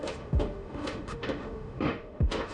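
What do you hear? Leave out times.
Rear hatch of a Fox-body Mustang being unlocked and opened, with keys rattling and the lock and latch clicking.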